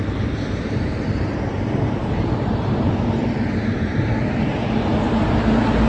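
Motorbike on the move: wind rushing over the phone's microphone over the engine's steady low hum.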